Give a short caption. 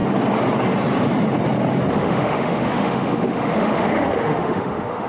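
Locomotive-hauled passenger train running through a station at speed: a loud rush and rumble of wheels on the rails.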